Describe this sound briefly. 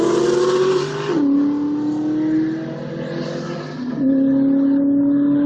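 Two Ford Mustangs, a Cobra and a Fox-body, launching down a drag strip at full throttle.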